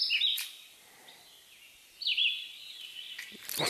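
A songbird calling in short, high, downward-slurred notes, one phrase at the start and another about two seconds in. Near the end there is a brief loud clatter.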